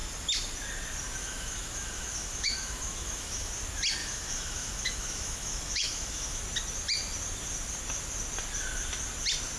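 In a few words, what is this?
flycatcher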